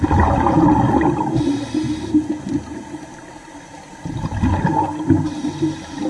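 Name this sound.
bubbles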